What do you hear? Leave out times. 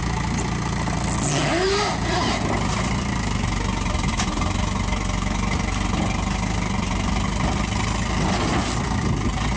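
Farm tractor engine running steadily while its front loader bucket works against a scrap walk-in cooler, with a few sharp metal bangs and crunches.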